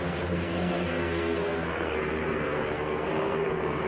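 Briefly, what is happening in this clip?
A heat of speedway motorcycles racing round the track.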